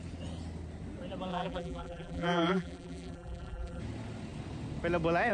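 Steady low rumble of road traffic on a street, with a man's voice calling out in short wavering sounds without clear words; the loudest call comes a little under two and a half seconds in, and more follow near the end.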